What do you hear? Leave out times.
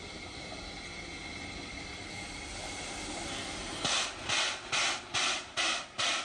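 Shay geared steam locomotive sounding two blasts of its chime steam whistle.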